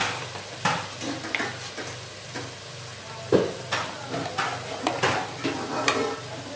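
Spoon and kitchen containers clinking and knocking about ten times, the sharpest knock about three seconds in. Under them, vegetables sizzle faintly in oil in an aluminium pressure cooker, over a steady low hum.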